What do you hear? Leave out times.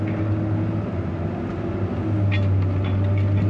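Komatsu PC200 excavator's diesel engine and hydraulics running under load, a steady drone whose pitch wavers slightly as the grapple works.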